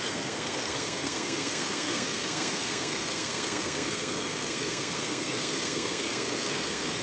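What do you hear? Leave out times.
Water pouring steadily over the stone sill of a water gate, heard close up as a loud, even rush.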